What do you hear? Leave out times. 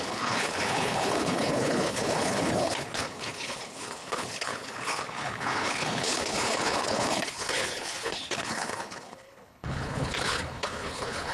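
Skateboard wheels rolling over pavement, broken by sharp clacks as the board is popped and lands tricks.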